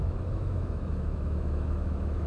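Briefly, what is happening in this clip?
Wind rumbling on the camera's microphone over the steady running of a small scooter's engine while riding.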